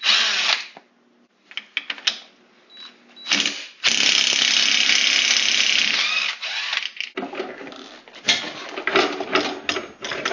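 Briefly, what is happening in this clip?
Cordless DeWalt drill with a socket extension spinning out the transmission-to-engine bellhousing bolts in short bursts.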